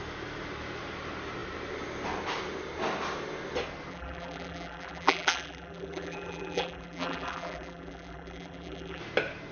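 Elisa 300 ventilator running its system test against a blocked circuit: irregular sharp clicks of its valves, each with a short hiss of air, over a steady hum. A brief high tone sounds a little past the middle.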